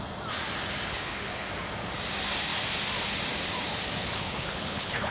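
Steady hiss from an approaching DR1A diesel multiple unit. It starts abruptly about half a second in and grows stronger from about two seconds to five, over a faint low hum, with a few light clicks near the end.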